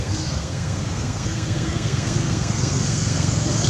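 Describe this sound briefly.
Low, steady rumble of distant motor traffic, slowly growing louder.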